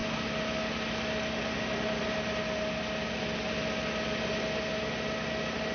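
Engine of firefighting equipment running steadily at a constant speed, with an even hum. The sound changes abruptly just before the end.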